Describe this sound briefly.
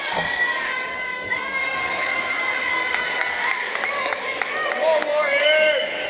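Voices shouting and calling in a large, echoing gym, with the thumps of a volleyball being struck and bouncing on the hardwood court several times.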